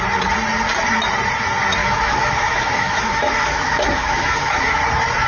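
Stand mixer running steadily at low speed, its paddle mixing flour into banana bread batter, with a few light clicks and taps scattered through the hum.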